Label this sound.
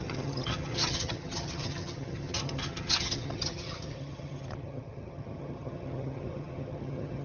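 vending machine coins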